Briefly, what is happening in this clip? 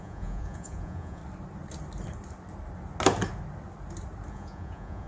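Raw chicken pieces being handled and packed into a perforated metal steamer basket: faint wet handling noises and four sharp clinks and knocks of the metal basket and dishware.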